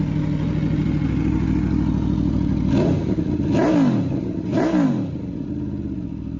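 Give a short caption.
A 2015 Aprilia Tuono V4 1100 Factory's V4 engine idles through an aftermarket Arrow GP exhaust can.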